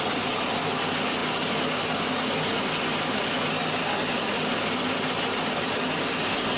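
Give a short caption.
Areca nut peeling machine running: a loud, steady mechanical din with a low hum under it.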